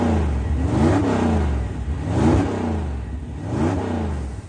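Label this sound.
engine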